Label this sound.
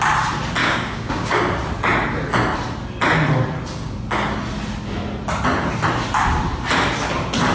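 ping-pong ball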